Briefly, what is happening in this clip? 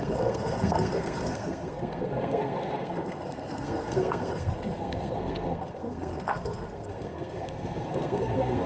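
Underwater ambient noise heard through a GoPro's waterproof housing.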